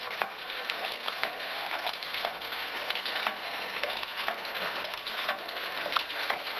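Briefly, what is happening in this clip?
Bottle-filling machinery running: a steady, dense clatter of rapid clicks and rattles.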